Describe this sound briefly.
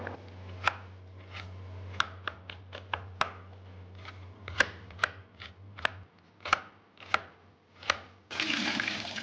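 Wooden spatula knocking against a pot while stirring boiling spaghetti.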